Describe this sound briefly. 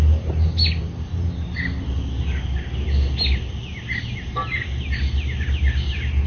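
Birds chirping.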